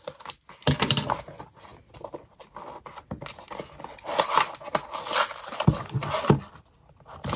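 A parcel's packaging being torn open and crinkled by hand: irregular rustling and ripping with a few sharp clicks.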